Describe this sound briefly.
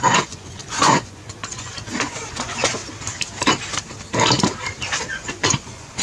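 Irregular metallic clinks and knocks of hand tools and the metal parts of a small two-stroke weed eater engine being handled and worked on with a screwdriver during a tear-down.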